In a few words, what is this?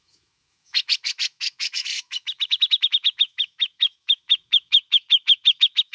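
bulbul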